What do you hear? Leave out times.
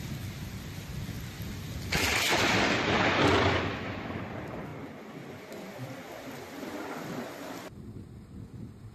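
A thunderstorm: heavy rain with repeated deep rolls of thunder.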